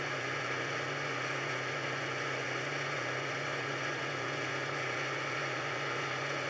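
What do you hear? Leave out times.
Motorcycle engine running steadily at cruising speed, heard from the bike itself along with road and wind noise.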